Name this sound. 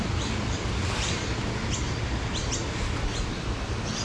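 bird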